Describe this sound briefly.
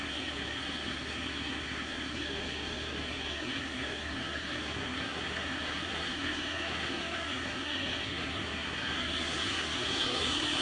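Jon boat's outboard motor running hard at speed.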